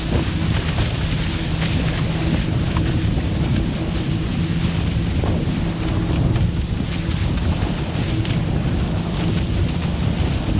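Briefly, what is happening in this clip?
Wind buffeting the microphone and water rushing along the hull of a Hobie 16 catamaran sailing at about 13 mph, a steady rumble with a faint low hum underneath.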